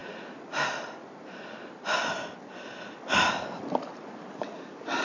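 A man breathing hard and audibly, one breath about every second and a half, close to a chest-mounted camera's microphone: he is out of breath from fighting a big trevally that has just cut the line on the reef.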